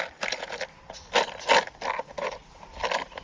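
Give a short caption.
Hard plastic fishing lures clicking and rattling against each other and against a plastic tackle box as it is rummaged through, with repeated short clicks and scrapes.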